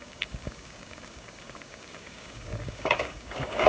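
Strung beads and their cardboard store packaging being handled on a table: a couple of faint clicks, then rustling and clicking in the last second and a half, loudest near the end.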